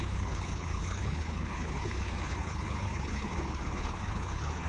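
Diesel tractor engines, a Swaraj 960 and a Massey Ferguson 7250, running steadily with a heavy low engine note.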